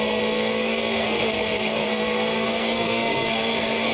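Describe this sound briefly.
Onboard sound of a road-racing sport motorcycle's engine pulling away.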